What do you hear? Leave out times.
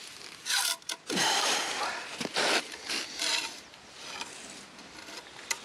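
Blocklaying trowel work: a steel trowel scraping mortar and knocking concrete blocks down into their bed, an irregular string of sharp taps and scrapes.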